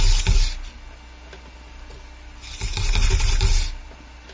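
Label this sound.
cord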